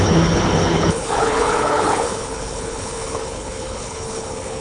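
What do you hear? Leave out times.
Passenger train running, heard from an open coach door: steady wheel and rail noise with wind.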